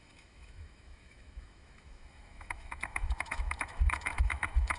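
Running footsteps on a muddy track, heard close up as quick, regular thuds that start about two and a half seconds in and get louder.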